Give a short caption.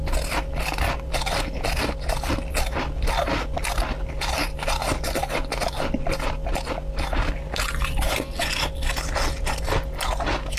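Crushed ice being bitten and chewed close to the microphone: a dense, continuous run of crisp crunches and cracks. A faint steady hum sits underneath.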